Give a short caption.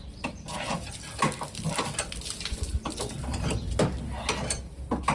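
Metal clicking and clanking from a car's scissor jack being cranked up and the wheel bolts being worked with a wrench during a wheel change.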